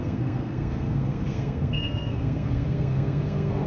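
Steady low machine hum from running equipment, with a brief high-pitched chirp about two seconds in.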